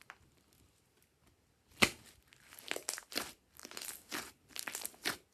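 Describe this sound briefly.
Glossy slime being squeezed, folded and stretched by hand, crackling and popping as trapped air pockets burst.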